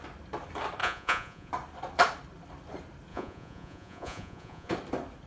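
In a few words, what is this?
knocks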